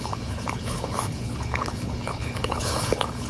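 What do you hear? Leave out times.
Boston Terrier chewing a lamb ear chew with the fur still on: irregular gnawing and crunching clicks.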